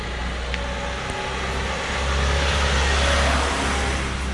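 A small van drives slowly past close by, its engine running low and steady. The sound swells to its loudest about two and a half seconds in, then fades a little.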